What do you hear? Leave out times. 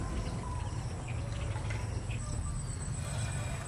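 Insects keeping up a steady high-pitched drone, with scattered short bird chirps over it.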